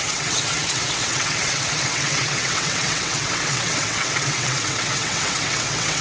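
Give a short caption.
Brinjal and capsicum pieces frying in hot oil in a non-stick pan: a steady sizzling hiss.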